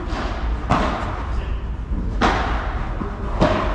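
Padel rally: the ball is struck by solid padel rackets and bounces on the court, giving three sharp pops about a second apart, each with a short echo in the covered hall.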